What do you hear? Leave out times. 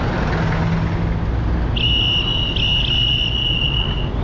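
Wind rushing over a GoPro's microphone while riding a mountain bike through road traffic, a steady heavy rumble.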